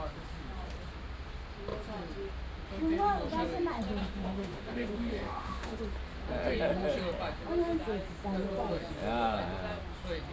烏來區烏來里, New Taipei, Taiwan - At the bus station
At the bus station, Ready to take the bus